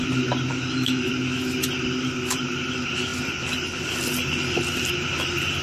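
Night insects, crickets, chirring steadily over a low steady hum, with a few faint clicks scattered through.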